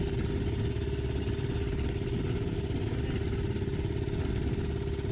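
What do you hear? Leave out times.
Small single-cylinder-style engine of a wooden outrigger fishing boat running steadily while trolling at speed.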